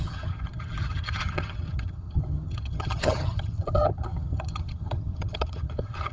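Wind buffeting the microphone of a GoPro mounted inside a Cuban yo-yo handline as it is handled while a hooked fish is pulled in, with scuffing rustles and a sharp knock about two and a half seconds in.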